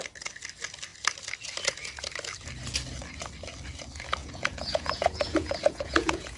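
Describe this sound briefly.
A wooden spoon beating a runny egg, sugar and oil batter in a glass bowl: quick, uneven clicks and taps of the spoon against the glass.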